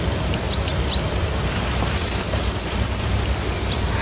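Insects trilling in the grass: a steady high-pitched buzz with short pulses repeating every few tenths of a second, and a few faint short chirps over it.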